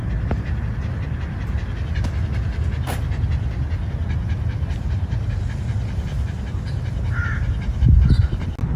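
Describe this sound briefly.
Miniature Schnauzer panting, over a steady low rumble.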